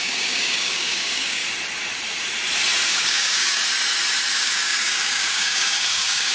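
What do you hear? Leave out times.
Steam hissing out of an 1892 Manning Wardle steam locomotive.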